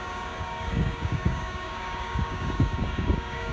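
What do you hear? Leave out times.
Railway ballast-cleaning machine running steadily, a continuous drone carrying several steady tones.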